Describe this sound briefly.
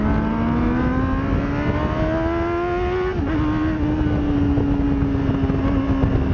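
Onboard sound of a 2005 Yamaha YZF-R6's inline-four engine, running through a Roadsitalia slip-on silencer with its dB killer removed, at speed on a race track. The revs fall and rise with the throttle.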